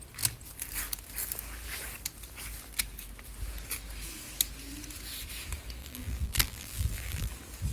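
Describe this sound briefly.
Bypass pruning shears snipping through thin vine stems: repeated sharp clicks at an uneven pace.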